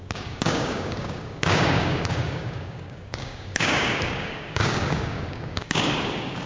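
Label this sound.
volleyball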